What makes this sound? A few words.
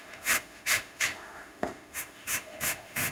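knife chopping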